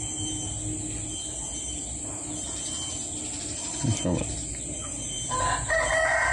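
A rooster crows once in the last second and a half, one long call that bends slightly down at its end, over faint background. Two short knocks, one about four seconds in and a louder one right at the end.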